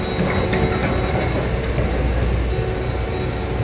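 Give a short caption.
Liebherr R 936 crawler excavator running steadily while it slews and digs, a constant drone with a hum of two close tones. Three short bursts of scraping and clatter from the bucket working the soil.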